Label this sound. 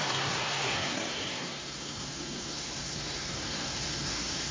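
chainsaw, sawmill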